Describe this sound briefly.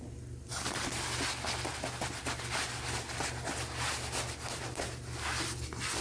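Satin bed comforter rustling and scuffing under playing kittens.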